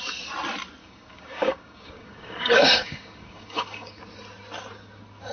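Footsteps and scuffing in wet mud as a person climbs out of a pickup truck, a few scattered knocks and swishes, with one louder short burst of noise about two and a half seconds in.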